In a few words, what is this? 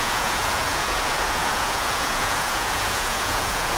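wind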